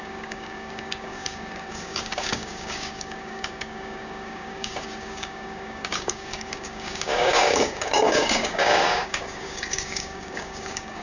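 Small plastic clicks and handling noise from a portable cassette player's case and circuit board being fitted together by hand, with a louder stretch of rubbing and scraping about seven and a half seconds in.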